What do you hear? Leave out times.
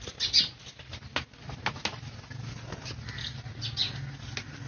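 A calf suckling at a cow's udder.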